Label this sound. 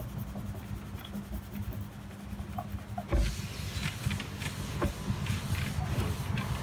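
cloth rubbing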